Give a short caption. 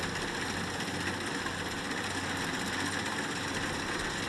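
Rice combine harvester's engine running steadily, a constant mechanical hum.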